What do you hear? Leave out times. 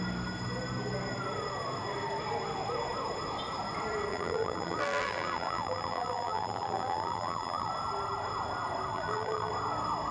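Fire truck siren sounding continuously.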